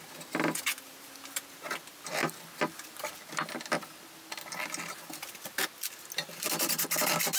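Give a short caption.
Wooden battens and metal corner clamps knocking and clicking on a workbench as a frame is clamped up, with several short runs of a cordless drill, its motor speeding up.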